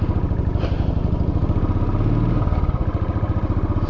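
Royal Enfield Bullet single-cylinder motorcycle engine running steadily while riding, with an even, rapid beat.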